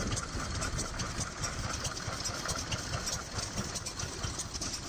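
Ruston & Hornsby PT single-cylinder stationary engine running steadily with a rapid, even beat.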